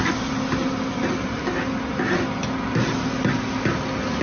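Metal spatula knocking and scraping against a large wok as beef and chillies are stir-fried, irregular clanks about once or twice a second over a steady sizzle.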